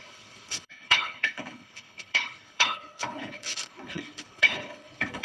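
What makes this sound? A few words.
spatula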